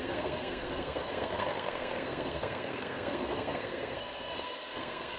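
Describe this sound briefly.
Electric hand mixer running steadily, its beaters churning thick chocolate cake batter in a bowl.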